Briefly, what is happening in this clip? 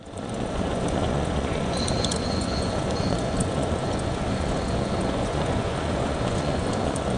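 Wood fire burning in a fire pit.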